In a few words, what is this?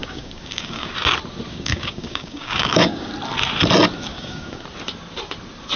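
rooster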